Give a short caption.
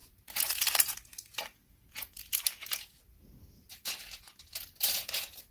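Small clear plastic zip-lock bags crinkling and rustling as the charms inside them are handled, in irregular bursts with short pauses.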